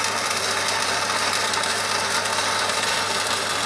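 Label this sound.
metalworking tool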